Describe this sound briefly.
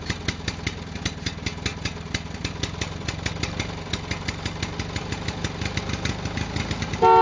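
Tractor engine running with a fast, steady chugging beat, and a vehicle horn giving short beeps.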